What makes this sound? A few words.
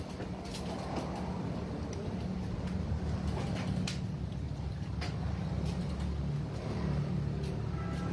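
vehicle engine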